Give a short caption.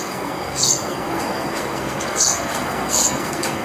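Kittens crunching dry cat kibble from a plate.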